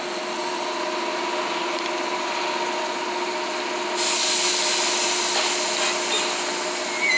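JNR 115 series electric multiple unit moving off and running past: steady motor and running-gear hum with several held tones, a louder rush of noise from about three and a half seconds in, and brief high squeals from the wheels near the end.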